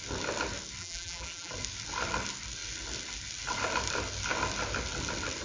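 Hand-cranked Wimshurst electrostatic machine running, its discs turning with a faint steady hiss and scattered small clicks as it charges a Leyden jar.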